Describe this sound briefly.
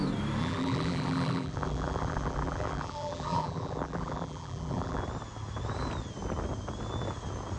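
Supercharged mini jet boat engine running on the river, its pitch rising and falling repeatedly as the throttle is worked.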